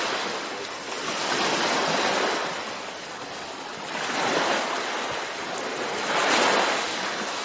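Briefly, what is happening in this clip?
Small waves washing onto a sandy beach.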